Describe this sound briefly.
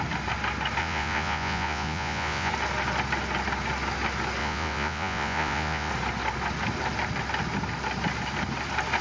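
Shantui crawler bulldozer's diesel engine running steadily with a fast, even clatter as it pushes a pile of gravel.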